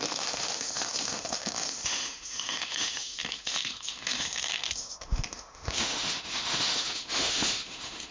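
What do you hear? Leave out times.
Thin clear plastic bags of mini building bricks crinkling and rustling as they are opened and handled.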